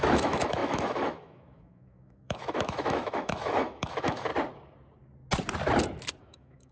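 Three 12-gauge 00 buckshot shots from a Mossberg 590A1 short-barreled pump-action shotgun, at the start, about two seconds in and near the end. Each shot is followed by a ringing tail and the pump being worked to chamber the next shell.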